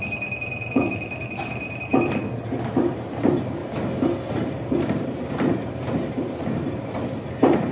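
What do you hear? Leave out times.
LEXCO treadmill running as its speed is raised from 1 to 3.8 km/h.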